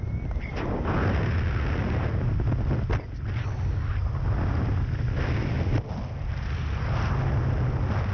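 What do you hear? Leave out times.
Wind buffeting the microphone of a skydiver's head-mounted camera under an open parachute: a loud, continuous rumble that swells and eases in gusts.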